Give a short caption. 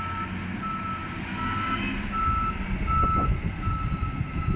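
The diesel engine of a KAT 2004C 200 hp four-wheel-drive tractor running as it drives backward and forward.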